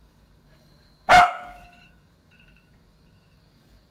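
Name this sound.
dog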